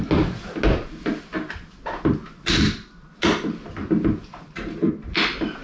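A series of sharp clicks and knocks, the loudest a little under halfway through, from the EMOVE Cruiser electric scooter's folding stem joint being worked by hand and pushed forward so that its locking pin snaps into place.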